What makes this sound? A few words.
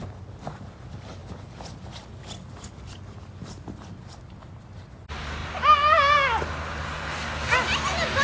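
children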